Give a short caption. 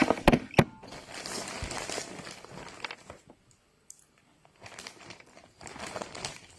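Clear plastic bag crinkling as a hand rummages through dried herbs inside it and pulls a piece out.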